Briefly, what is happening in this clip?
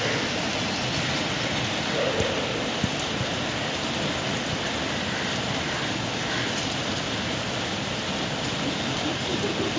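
Steady rain falling on roofs and ground, an even hiss that holds at the same level throughout.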